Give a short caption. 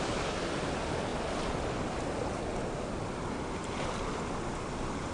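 Shallow surf washing over the sand, a steady rush of foam and breaking waves.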